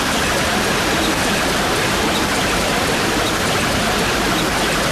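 Loud, harsh, steady noise with no clear pitch, filling all frequencies evenly: heavily distorted, blown-out audio.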